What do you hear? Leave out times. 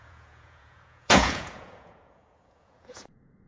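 A single shot from a Thompson Center Encore pistol chambered in .223.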